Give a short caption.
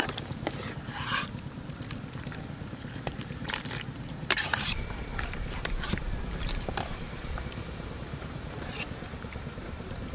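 A metal ladle knocking and scraping against a large aluminium stockpot of braised oxtail stew, with scattered sharp clinks over a steady hiss.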